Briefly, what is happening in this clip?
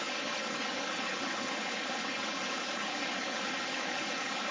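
Steady rushing roar of Purakaunui Falls, a three-tiered cascading waterfall, an even noise that does not change.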